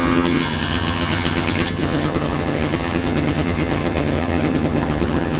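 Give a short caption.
Enduro dirt bike engine.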